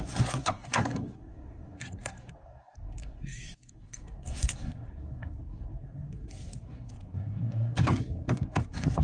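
Scattered sharp clicks and taps, with a quick cluster of them near the end.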